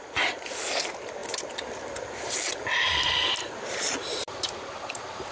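Scattered rustling, scraping and clicking handling noises, with a brief hiss about two and a half seconds in.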